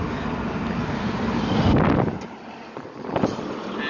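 Road and engine rumble inside a moving truck's cab, with a brief louder rush of noise about halfway through. After it the low rumble falls away and the cab goes quieter, with a faint click near the end.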